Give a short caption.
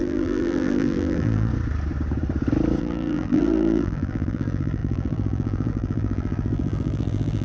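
KTM enduro dirt bike's engine running at low revs close to the microphone, its pitch rising and falling in steps with the throttle as the bike crawls over rock.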